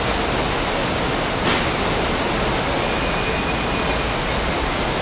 Broadway, Brooklyn, NY, USA - M Train and Rain
Waiting for the M train on Marcy Avenue, Brooklyn.
Heavy rain and thunder.
Zoom h6
20 June 2019, ~03:00